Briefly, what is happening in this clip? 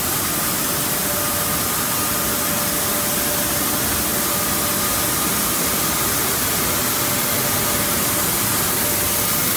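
Water mist rice polisher and the rice mill machinery around it running: a loud, steady hiss of machine noise with a faint steady whine running through it.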